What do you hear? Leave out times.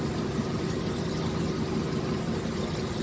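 Chevrolet Avalanche V8 running at a steady idle while its transmission pump pushes red automatic transmission fluid out of a metal line, splashing into a plastic jug. The old fluid is being drained from the torque converter.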